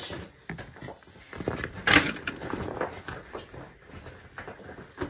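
Handling noise from inflatable vinyl boxing gloves being pulled on and moved about: scattered soft knocks and scuffs, with one louder rub about one and a half seconds in.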